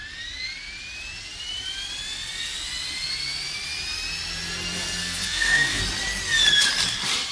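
RC helicopter's motor and rotor spooling up with a whine that rises steadily in pitch. About five and a half seconds in, the whine wavers and sharp clattering impacts break in as the helicopter crashes and breaks apart.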